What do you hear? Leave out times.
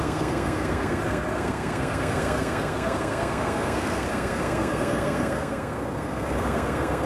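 Heavy diesel engines of a wheeled motor scraper and the crawler bulldozer pushing behind it, running steadily as they work through the soil.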